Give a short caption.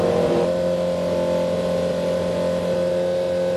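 Formula Student race car's engine running at steady revs.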